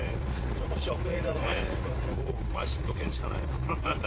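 Steady low rumble of road and engine noise inside a Daewoo Rezzo's cabin at highway speed, running on LPG. A voice talks over it in short stretches.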